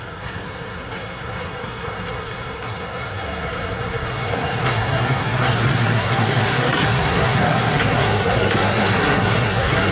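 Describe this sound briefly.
Freight railway wagons rolling slowly past.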